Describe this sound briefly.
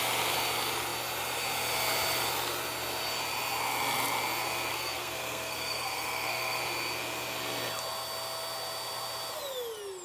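Hart vacuum cleaner running on carpet with a steady motor whine.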